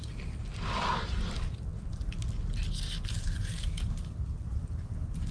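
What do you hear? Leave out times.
Fillet knife cutting along a sheepshead's bony rib cage and skin, making irregular scrapes, crunches and small ticks.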